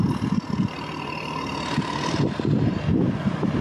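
A motor engine running with an uneven low rumble and a faint steady whine.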